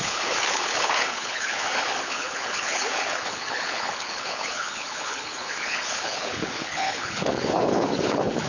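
Radio-controlled 2WD short course trucks racing on a dirt track: a steady noisy hiss of motors and tyres on dirt, swelling louder near the end as a truck comes close.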